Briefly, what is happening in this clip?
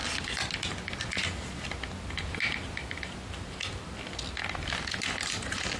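Plastic parts of a Takara Masterpiece MP-36 Megatron figure being handled and folded: faint, irregular small clicks and taps, in small clusters.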